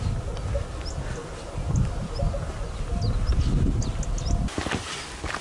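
Wind buffeting the microphone, with a few short high bird chirps over it. About four and a half seconds in it gives way to footsteps on a stony trail.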